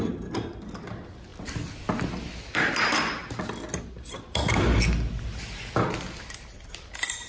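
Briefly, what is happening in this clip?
Metal parts of a hand blind-rivet tool clicking, clinking and knocking against each other and on a tabletop as the tool is taken apart, in irregular bursts.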